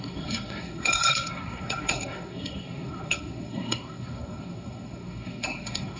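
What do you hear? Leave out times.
Metal spoon and fork clinking against a glass bowl and a plate while eating: a string of sharp clinks.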